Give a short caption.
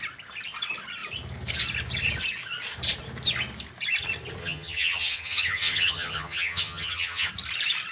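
Fischer's lovebirds chattering.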